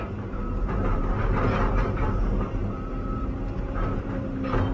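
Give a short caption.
Cat 316 EL excavator's diesel engine running steadily, heard from inside the cab while the machine works.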